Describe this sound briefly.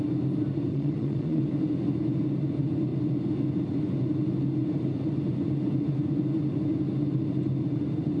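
Steady cabin noise inside a Boeing 757 in flight on its descent: a constant low drone of engines and rushing airflow, with faint steady high tones above it.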